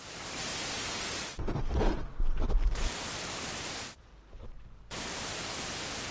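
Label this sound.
static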